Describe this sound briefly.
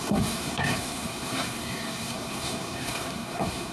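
Dried fish and tomatoes sizzling in a cast-iron skillet while a wooden spatula stirs them, with a few sharp knocks of the spatula against the pan.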